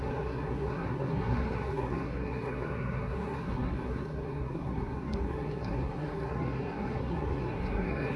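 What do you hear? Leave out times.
Boat engine running at a steady speed, a constant drone that holds one pitch throughout.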